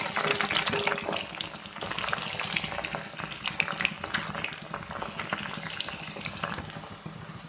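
Raw jackfruit strips deep-frying in hot oil, with a dense sizzle and crackling pops that slowly die down as the water in the fresh fruit boils off.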